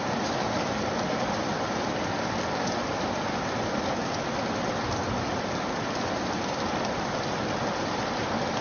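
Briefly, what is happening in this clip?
Heavy rain splashing onto a wet surface: a steady hiss with occasional sharper drop hits.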